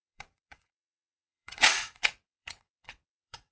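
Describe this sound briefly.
Irregular plastic clicks and taps from a DX Boost Buckle toy being turned over and gripped in the hands.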